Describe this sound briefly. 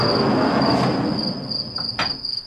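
A cricket chirping in a fast, even run of high chirps throughout.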